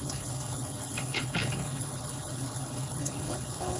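Sliced onions sizzling in hot oil in a frying pan, a steady frying hiss, with two sharp knocks close together about one and a half seconds in.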